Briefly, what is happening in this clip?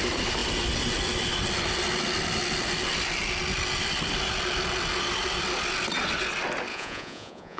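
Mountain bike descending a rough grassy trail.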